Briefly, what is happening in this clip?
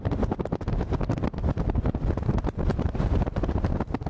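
Rushing river water with heavy wind buffeting on the microphone.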